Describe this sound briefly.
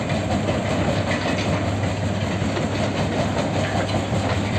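Mobile crusher and excavator running steadily with a heavy low hum, as concrete and rubble clatter into the hopper and are crushed.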